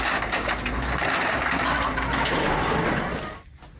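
Scrapyard demolition shear crushing a car body: metal crunching and cracking with many sharp snaps, fading out near the end.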